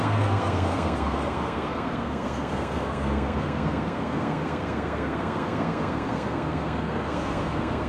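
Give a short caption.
City street traffic noise, steady and unbroken.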